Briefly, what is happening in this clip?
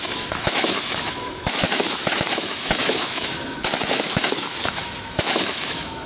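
A line of carbines fired from the prone position.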